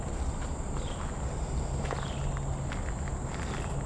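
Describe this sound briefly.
Footsteps and movement through the forest floor, with low rumbling handling noise.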